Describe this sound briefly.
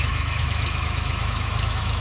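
Diesel farm tractor engines running steadily under load, towing trolleys piled high with mud.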